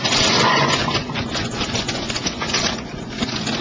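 Fresh cranberries pouring out of a plastic bag into a stainless steel saucepan: a dense patter of berries hitting the pan and each other, thinning out after about a second and dying down near the end.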